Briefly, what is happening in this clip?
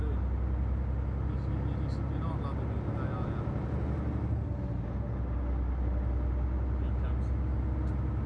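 Truck's engine and road noise heard inside the cab while cruising at highway speed, a steady low drone.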